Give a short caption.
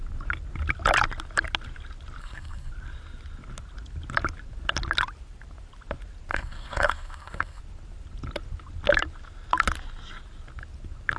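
Underwater sound on a scuba dive: a steady low rumble of water and bubbles.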